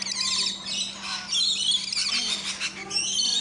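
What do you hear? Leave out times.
A flock of lorikeets, rainbow lorikeets among them, calling: many high-pitched squawks and chatters in quick succession, overlapping one another, over a steady low hum.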